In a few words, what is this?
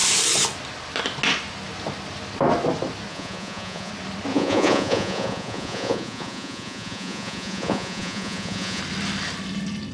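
cooking spray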